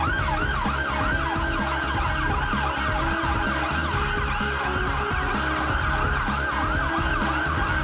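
Fire engine siren sounding a fast yelp, its pitch sweeping down several times a second over a steady low rumble.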